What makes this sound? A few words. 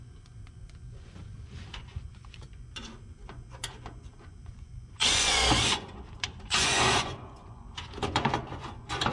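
cordless drill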